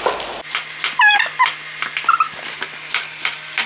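Kitchen knife chopping eggplant on a plastic cutting board, an irregular tap each time the blade meets the board. About a second in, a short high-pitched cry rises above the chopping, with a fainter one just after two seconds.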